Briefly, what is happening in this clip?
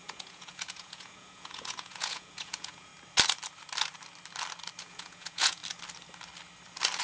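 Plastic clicking and clacking of a V-Cube 5 (5x5 puzzle cube) as its layers are turned by hand, in irregular runs of quick moves with short pauses between them.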